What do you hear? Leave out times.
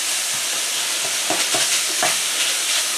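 Seasoned ground beef sizzling gently over low heat in a stainless steel skillet while a utensil stirs it, with irregular scrapes and clicks against the pan.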